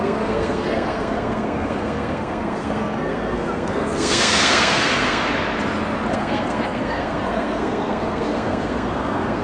Porto, São Bento Train Station, main hall - Porto São Bento